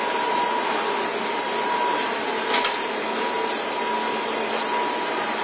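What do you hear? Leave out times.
Engine assembly-line machinery running: a steady mechanical noise with a constant whine, broken by three sharp knocks.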